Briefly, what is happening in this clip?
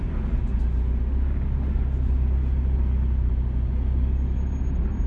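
2021 Ford Bronco engine running at low crawling speed, a steady low rumble, with scattered knocks as the truck climbs over rock.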